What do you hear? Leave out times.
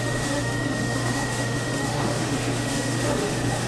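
Steady machine hum with a thin high whine, over faint voices in the background.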